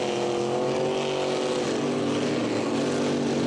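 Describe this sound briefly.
Big mud-truck engines revving hard over and over.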